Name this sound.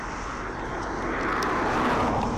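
vehicle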